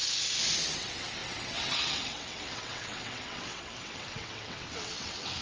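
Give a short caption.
Short hisses of compressed air.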